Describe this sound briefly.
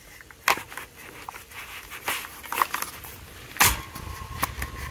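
Scattered metallic clicks and knocks of AR-15 rifle parts being fitted together by hand.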